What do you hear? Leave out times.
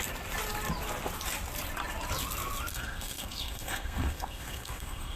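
Dry broom-grass bristles and a plastic binding strip rustling and crinkling as a small broom is wrapped and tied by hand.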